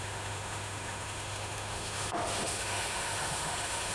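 Onion and garlic sizzling in oil in a nonstick saucepan as tomato paste is stirred in with a wooden spatula. There is one short, sharp sound about two seconds in, followed by the light scrape and clack of the spatula stirring.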